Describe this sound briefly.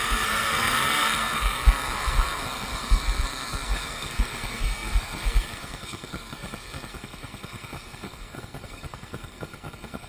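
Carbon Core Y6 hexacopter, its six motors set in coaxial pairs on three arms, buzzing in flight.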